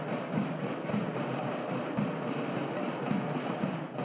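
A group of snare drums played together in a continuous roll, a dense steady sound with no separate strokes standing out.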